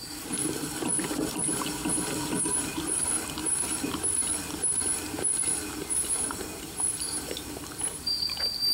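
Harley-Davidson flywheel assembly being turned slowly by hand on a truing stand's centers, metal turning against metal with a faint high tick that repeats about two to three times a second and slows slightly toward the end, over a low gritty rumble.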